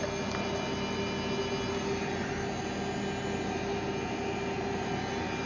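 Steady low hum with a faint constant tone from the HP 1660C logic analyzer running as it boots from its hard disk after a firmware reflash.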